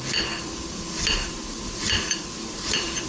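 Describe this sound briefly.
Knife slicing a banana on a ceramic plate.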